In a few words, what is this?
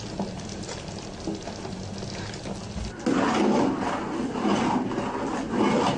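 cooking pot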